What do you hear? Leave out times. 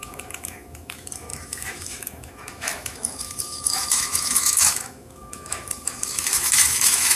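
Electric motor of a Lego steam locomotive running in spells, with the plastic wheels and rods clicking and clattering rapidly over Lego track.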